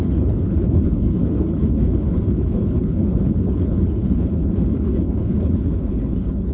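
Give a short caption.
Cabin noise in a Boeing 737-800 rolling out after landing: a loud, steady rumble of the engines and the wheels on the runway.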